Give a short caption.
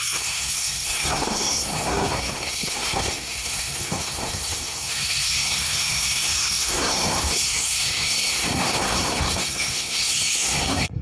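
Freight train container wagons rolling past close by: a steady rumble and clatter of wheels on rail, with thin high-pitched wheel squeals coming and going.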